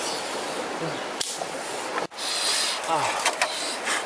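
Steady rush of running stream water with a few short, low, falling calls over it. The sound drops out for an instant a little past halfway, then the water comes back a little louder.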